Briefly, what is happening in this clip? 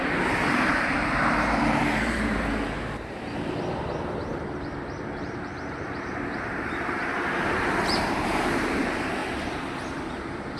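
Cars passing by on a road one after another, each swelling and fading away; about four go by.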